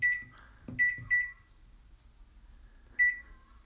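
Microwave oven keypad beeping as its number buttons are pressed: four short, high beeps, each with a light click, three within the first second and a half and one more near the end.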